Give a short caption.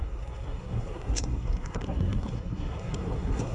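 Wind buffeting a moving action camera's microphone, a heavy low rush that grows steadily louder, with scattered sharp ticks and taps.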